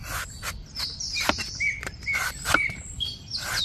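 A steel cleaver slicing into the husk of a young green coconut in several sharp, irregular strokes. Small birds chirp in short calls throughout.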